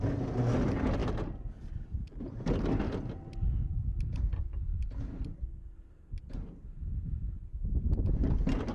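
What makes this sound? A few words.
winch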